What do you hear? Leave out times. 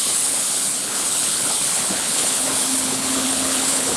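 Steam hissing loudly and steadily as it blasts out from beneath D51 498, a steam locomotive.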